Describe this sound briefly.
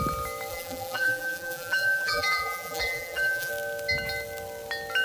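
Chimes ringing: many light, irregular strikes, each ringing on as a clear tone, over a steady drone.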